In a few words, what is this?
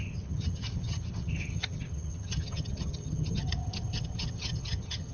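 fish scaling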